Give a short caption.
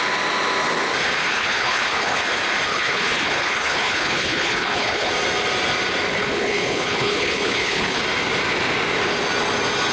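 Steady noise of heavy metal-fabrication machinery running, with faint steady whines in it, as a large plate rolling machine bends thick steel plate.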